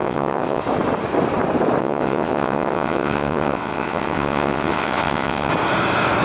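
Mercedes-Benz coach bus engine running under load as the bus drives, heard from close behind, mixed with wind on the microphone and the following motorbike. It grows a little louder after about four seconds.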